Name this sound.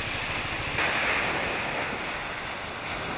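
wind and waves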